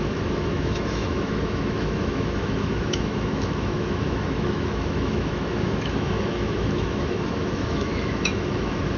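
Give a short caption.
Kitchenware clinking now and then: about ten separate sharp clinks of glass, dishes or cutlery.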